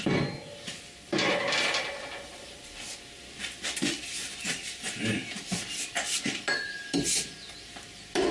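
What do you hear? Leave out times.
Wooden-handled hammer striking the metal parts of a 1917 Farquhar stationary steam engine to knock them free during dismantling: a few scattered clanks.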